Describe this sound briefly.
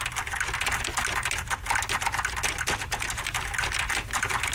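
Many laptop keyboards typed on at once, a dense, irregular clatter of key clicks.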